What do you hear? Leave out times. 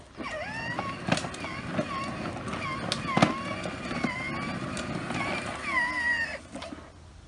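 Plastic wheels of a toddler's ride-on toy car rolling over a concrete sidewalk: a steady rumble with clicks as the wheels cross the slab joints.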